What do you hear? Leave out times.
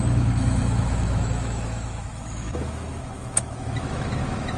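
Inside a box truck's cab.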